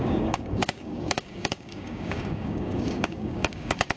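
Small-arms gunfire: scattered single shots and pairs, then a rapid machine-gun burst near the end, over a steady low rumble.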